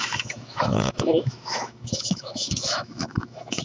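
A few sharp clicks of fingers handling Lego bricks on a toy gumball machine, with a short spoken word between them.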